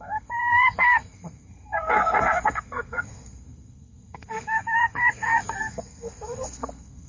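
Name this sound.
chicken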